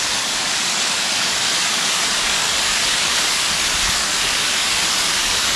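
Steady rush of flowing river water, an even hiss with no breaks.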